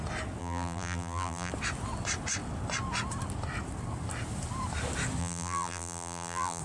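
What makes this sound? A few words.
ducks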